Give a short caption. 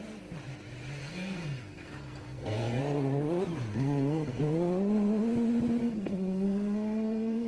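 Rally car engines revving hard as the cars pass on dirt stages, the pitch repeatedly climbing and dropping through gear changes, in a string of short clips with abrupt cuts.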